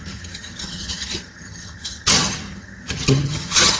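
Trading cards being handled: faint sliding and shuffling, with a sharp tap a little past halfway and a few softer clicks near the end.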